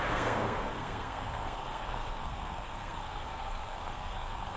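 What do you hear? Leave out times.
Wind rushing over the camera microphone, with road noise from a bicycle coasting downhill.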